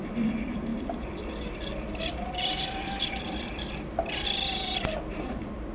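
Flex-shaft handpiece spinning a setting bur as it cuts seats into the prongs of a six-prong setting. A faint whine rises and falls in pitch, with two bursts of grinding and scraping about two and four seconds in.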